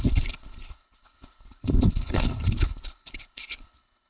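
Close handling noise: rustling, scraping and knocking as hands fumble with things right by the microphone, in two bursts, the louder one about two seconds in, followed by a few light clicks.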